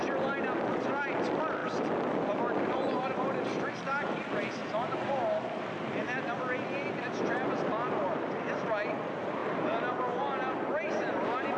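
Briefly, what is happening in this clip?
Engines of a field of street stock race cars running around a short oval, heard from the stands with wind on the microphone.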